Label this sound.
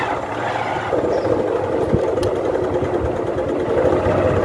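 motorcycle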